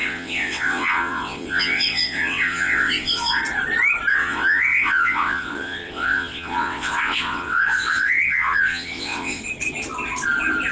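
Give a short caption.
White-rumped shama singing and calling: a fast, unbroken stream of varied whistled notes with quick rising and falling sweeps, as in a shama's mating calls.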